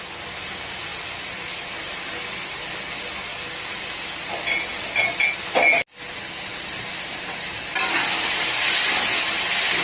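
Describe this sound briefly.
Soya chunks and potatoes in masala sizzling in a steel karahi while they are bhuna-fried, with a metal fork scraping and clinking against the pan.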